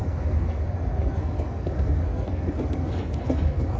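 Tokyo Monorail train running along its elevated straddle-beam guideway, heard from the front of the car: a steady low hum of the motors and rubber tyres, with a few faint ticks.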